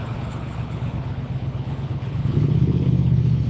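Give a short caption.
Street traffic with a steady low engine hum.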